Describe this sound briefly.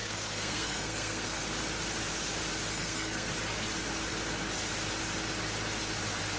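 Trailer-mounted concrete pump running steadily with a constant machine hum.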